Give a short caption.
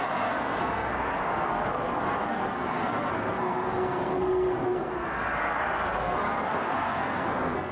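Lorries and cars passing on a dual carriageway: steady tyre and engine noise that swells and eases as each vehicle goes by.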